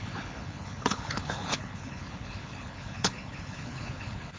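Metal spoon clinking against a steel serving tray as sauce is spooned onto it: a handful of short, sharp clinks over a steady low hum.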